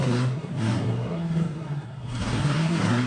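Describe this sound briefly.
Demolition derby pickup truck engines revving.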